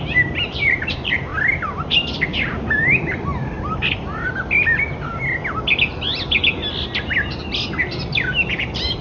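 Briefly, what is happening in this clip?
Icterine warbler singing: a rapid, unbroken stream of varied chattering and whistled notes with quick up-and-down glides, over a faint steady background hiss.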